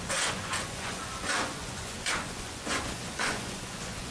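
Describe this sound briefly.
Masonry hand-tool work.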